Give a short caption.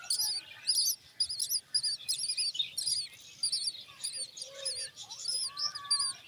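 Myna nestlings begging for food as the parent feeds them: a faint, rapid run of thin, high-pitched chirps repeated over and over.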